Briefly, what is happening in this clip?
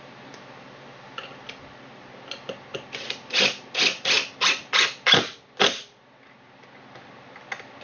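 Cordless power driver driving screws into pine boards, in short trigger-pulsed bursts. The bursts come in about five runs of several each, with short pauses between runs.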